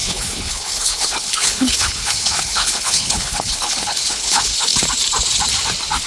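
Rottweiler panting on a leashed walk, with many short clicks and scuffs throughout.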